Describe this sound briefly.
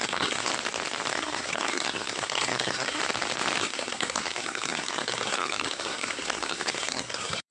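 Steady rain falling, heard as an even hiss of drops.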